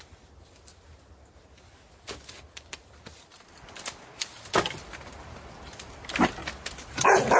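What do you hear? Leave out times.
German Shepherd dog barking.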